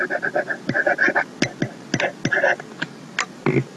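Stylus writing on a tablet: a quick run of sharp taps and clicks with a light scratchy rasp as letters and numbers are drawn. It stops shortly before the end.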